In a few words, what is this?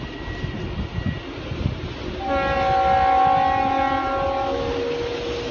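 train horn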